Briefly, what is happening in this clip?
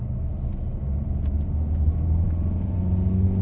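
Car driving, heard from inside the cabin: a steady low rumble of engine and road noise, with a few faint clicks.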